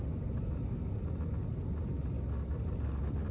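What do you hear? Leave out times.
An Airbus A320-216's CFM56 engines running at takeoff thrust, heard from inside the cabin over the wing, together with the rumble of the wheels on the runway. It is a loud, steady noise with a faint steady whine on top.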